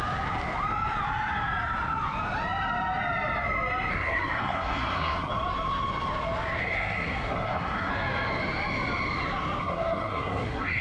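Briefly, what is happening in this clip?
Riders on a Vekoma steel roller coaster screaming and whooping, many voices rising and falling over one another, over a steady low rumble of the moving train and rushing air.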